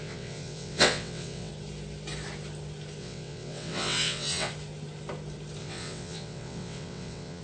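Metal spoon stirring potato masala in a stainless steel pan, scraping and clinking against the pan. There is a sharp clink about half a second in and another near the end, over a steady low hum.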